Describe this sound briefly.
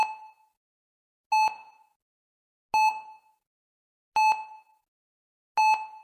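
Heart rate monitor beeping steadily.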